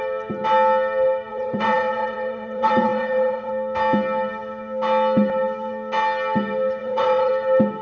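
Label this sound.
church bell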